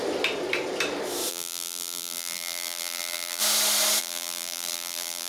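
A few light metal taps as a drift is worked through the hot eye of a forged steel pickaroon head. About one and a half seconds in, a belt grinder starts grinding the steel: a steady loud hiss of the abrasive belt on steel over the motor's hum.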